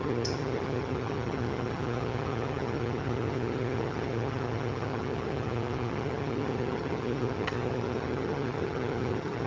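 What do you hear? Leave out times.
Suzuki Lets 5's fuel-injected 49cc engine idling steadily, a low even hum.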